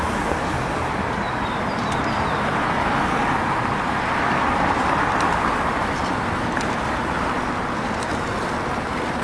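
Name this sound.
street ambience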